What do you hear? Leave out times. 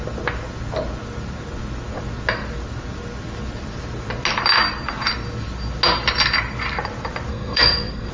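Steel step blocks and strap clamps being handled and set down on a metal machine table: scattered light metal clinks and knocks.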